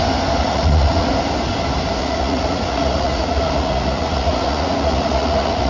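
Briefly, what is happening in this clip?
Running noise of an electric commuter train heard from inside the car in a subway tunnel.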